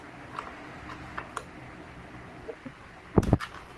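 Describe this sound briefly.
Scattered metallic clicks, clinks and knocks of hand tools, bolts and parts being handled on a scooter engine during reassembly.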